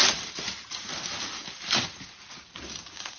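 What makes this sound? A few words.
bubble wrap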